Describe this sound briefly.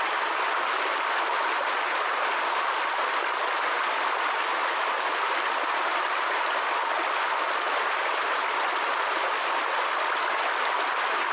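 Small stream running and splashing over rocks in a little cascade: a steady, unchanging rush of water.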